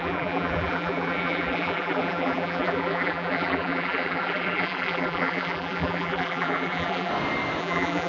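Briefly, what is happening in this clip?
Lufthansa Airbus A321 jet engines on final approach with gear down: a steady, loud rush of engine noise.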